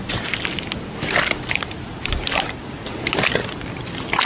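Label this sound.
footsteps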